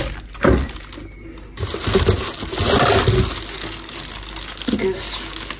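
Plastic packaging bags crinkling and rustling as wrapped hand-blender parts are handled, with a soft knock just under half a second in and the loudest rustle about two and a half seconds in.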